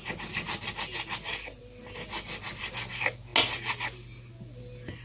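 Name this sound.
knife cutting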